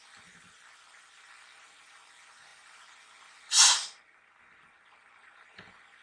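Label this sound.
breath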